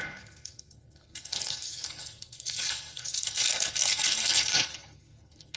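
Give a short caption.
Aluminium foil crinkling and tearing as it is peeled off the metal lid of a jar, in two spells of rustling.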